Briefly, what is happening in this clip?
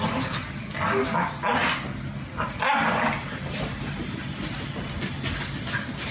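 A Border Collie and a Yorkshire terrier play-fighting, barking in short bursts, several in quick succession, with quieter gaps between the clusters.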